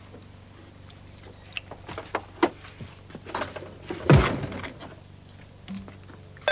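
Household fridge being opened and rummaged in: a few light clicks and knocks, with one louder thud a little past halfway, over a steady low hum and tape hiss.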